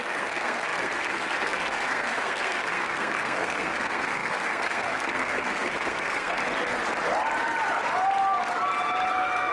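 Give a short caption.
Audience and performers clapping: steady, sustained applause.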